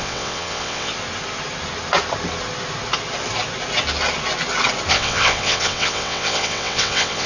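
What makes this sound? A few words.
stirring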